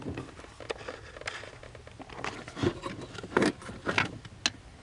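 Scattered light rustling and small clicks, the handling noise of someone moving about in a car's footwell under the dash, with a few brief louder taps.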